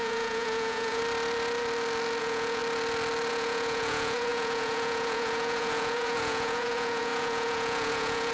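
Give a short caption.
A 250-size mini quadcopter's motors and propellers whining steadily, heard from the onboard camera.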